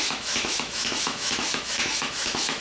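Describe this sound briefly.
Hand-held piston air pump worked up and down in rapid, regular strokes, each stroke a short rushing, rubbing puff, inflating an inflatable boat.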